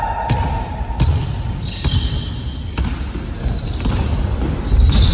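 Basketball bouncing on a hardwood gym floor during play, with players' running footsteps and short high sneaker squeaks.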